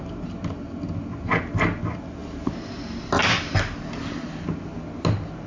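Light metallic clicks and clinks of small repair tools, a precision screwdriver and tweezers, against a phone's metal frame: about half a dozen sharp ticks, with one louder clatter about three seconds in.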